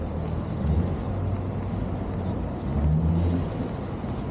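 Street traffic, with a motor vehicle's engine rumbling past over general city noise; the engine swells about half a second in and again around three seconds in.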